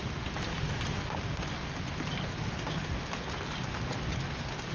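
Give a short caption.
Steady rain during a thunderstorm.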